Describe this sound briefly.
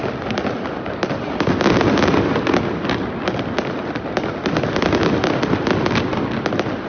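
Aerial fireworks display going off without a break: a dense run of sharp cracks and crackling pops over a constant rumble of bursting shells, loud.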